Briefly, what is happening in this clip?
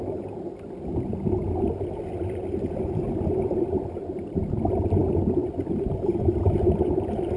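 Underwater sound of scuba divers breathing through their regulators: muffled, continuous bubbling and gurgling of exhaled air, swelling in bursts as breaths are let out.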